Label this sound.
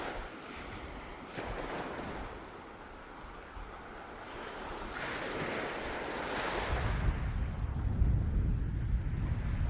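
ocean waves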